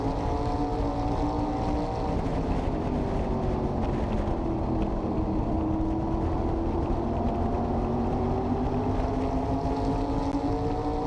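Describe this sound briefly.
SK Modified race car's carbureted small-block V8 heard onboard at racing speed.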